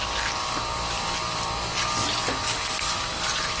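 A steady buzzing hum, with a few faint clicks scattered through it.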